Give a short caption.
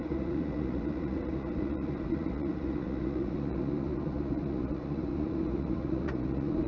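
Steady engine drone and air noise inside the cabin of a Boeing 737-700 taxiing, its CFM56-7B engines at idle, with a faint, steady high whine on top.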